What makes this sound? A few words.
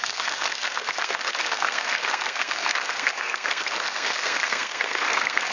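applause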